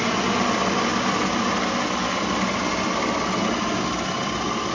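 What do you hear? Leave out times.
Large quadcopter's electric motors and propellers buzzing with a steady pitched hum as it descends to land in return-to-launch mode.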